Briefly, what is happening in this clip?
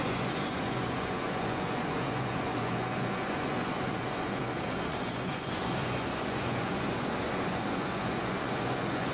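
KRL Commuterline electric commuter train running, heard from inside the carriage.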